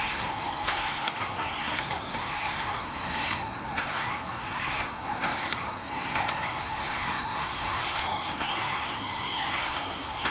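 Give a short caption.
Toy Airbus A380 airliner driving itself across a tiled floor: its small motor and gears make a steady, rapid clicking rattle.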